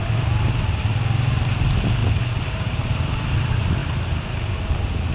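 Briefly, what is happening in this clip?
Steady sound of riding a motorcycle through heavy rain: a low engine hum under a continuous hiss of wind, rain and wet road. A faint wavering whine runs through it.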